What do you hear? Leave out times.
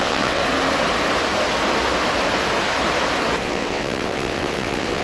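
Shallow river water flowing and rippling over stones: a steady rush.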